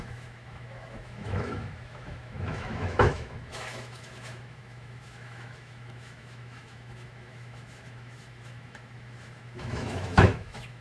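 Kitchen cupboard doors and drawers opening and closing: a few separate knocks, the loudest about three seconds in and another near the end, over a steady low hum.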